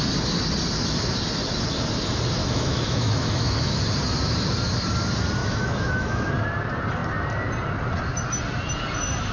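Hydraulic kiddie airplane ride spinning: a steady rushing noise, with a faint tone rising slowly in pitch through the second half.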